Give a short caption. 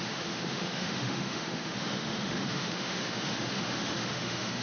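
Heavy rain pelting a moving car's roof and windshield, heard from inside the car, over the low steady rumble of tyres on a wet road.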